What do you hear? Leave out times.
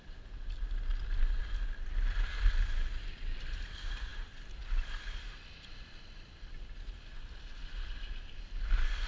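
Wind buffeting an old GoPro's microphone while skiing.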